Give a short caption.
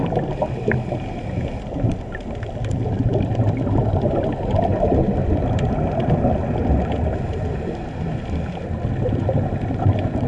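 Muffled underwater gurgling and rushing heard through a GoPro's waterproof housing.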